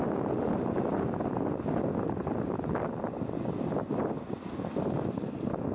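Strong wind buffeting the microphone over surf, with waves breaking and splashing against a rocky shore; a couple of louder crashes come about two and a half and three and a half seconds in.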